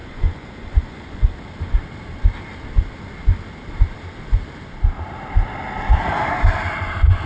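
Footsteps of a person walking, heard as dull thumps about twice a second, jolting a worn camera. From about halfway a soft rushing hiss swells up and fades near the end.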